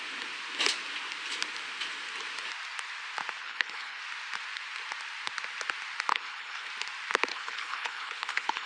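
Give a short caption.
Rain falling on the fabric of a Pomoly Circle6 tipi tent: a steady hiss scattered with many small sharp drop taps.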